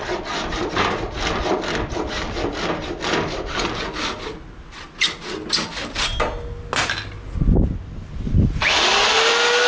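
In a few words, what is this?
sander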